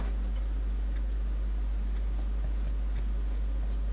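A steady low electrical hum, with quiet handling sounds over it: one sharp tap just after the start, then a few soft ticks.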